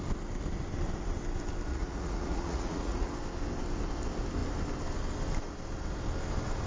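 CFMOTO Ibex 800's parallel-twin engine running steadily at road speed under constant wind rush and tyre hiss on a wet road. Near the end the engine note grows louder.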